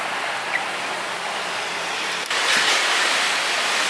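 Steady rushing outdoor noise, like wind or surf. It cuts abruptly about two and a half seconds in to a louder, brighter rush.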